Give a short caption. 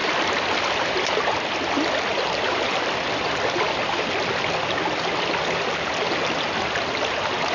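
Shallow creek water running over stones in a riffle: a steady rushing and babbling.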